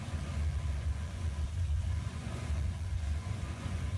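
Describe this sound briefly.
Rotec R3600 nine-cylinder radial aero engine catching on the test stand.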